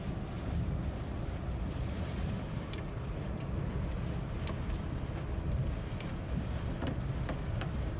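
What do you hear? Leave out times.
Steady low rumble of a sport-fishing boat at sea: its engine running, with wind buffeting the microphone. A few faint ticks come through it.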